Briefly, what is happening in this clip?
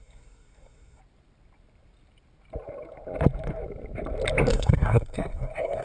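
Muffled underwater sound picked up through a camera's waterproof housing: swells of dull water noise with several sharp knocks and bumps against the housing.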